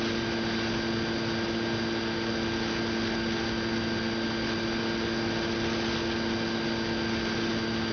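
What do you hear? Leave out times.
Skywalker X-8 flying wing's electric pusher motor and propeller, heard close up through the onboard camera. It holds a steady pitch at constant throttle, with a thin high whine above the drone and a constant rush of air noise.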